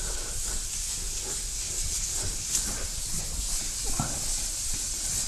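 Hand sanding a dried mineral plaster (cement-look) wall finish with 600-grit sandpaper: a steady hissing rub of the paper across the surface.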